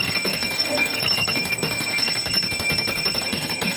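Temple bells ringing continuously, a fast unbroken clanging with steady metallic ringing tones.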